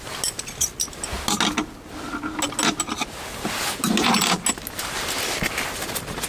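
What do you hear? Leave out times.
Light metal clicks and clinks from metal tongs being handled against a mess tin, in two clusters with a quieter pause between.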